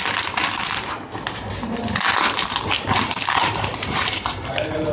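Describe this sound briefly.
Irregular crinkling and rustling as hands open and handle a soft black drawstring pouch and its contents.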